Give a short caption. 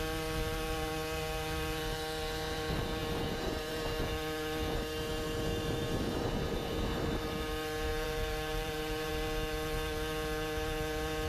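Puch Maxi Luxe moped's single-cylinder two-stroke engine, fitted with a Treats expansion-chamber pipe, running at a steady high pitch while cruising at constant speed.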